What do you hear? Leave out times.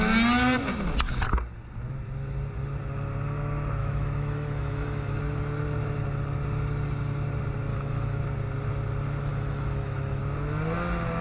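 Ski-Doo 800 E-TEC two-stroke snowmobile engine running while riding over snow.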